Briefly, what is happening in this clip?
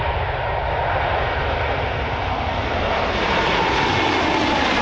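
Boeing 787-8's twin jet engines at takeoff power as the airliner lifts off and climbs overhead: a deep, steady rumble that grows louder.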